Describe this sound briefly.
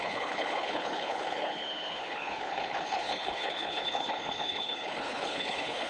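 1/14-scale radio-controlled wheel loader driving over gravel and lifting its loaded bucket.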